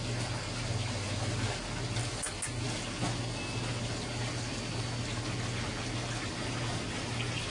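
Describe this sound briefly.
A steady rushing hiss like running water.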